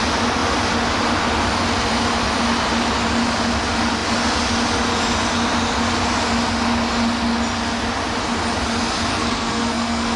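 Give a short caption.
Shinkansen train noise: a steady, loud rushing with a constant low hum.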